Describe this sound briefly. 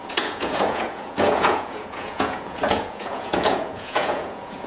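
Irregular knocks and clicks of a metal and plastic auto-lock T-track clamp being handled and fitted at a workbench.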